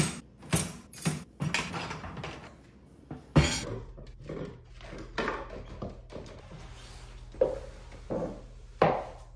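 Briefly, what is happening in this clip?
Dishes and cutlery clinking and clattering as a dishwasher is unloaded.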